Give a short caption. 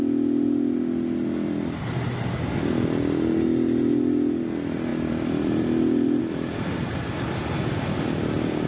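Cagiva River 500's single-cylinder engine running at a steady cruise, heard from on board over wind rush.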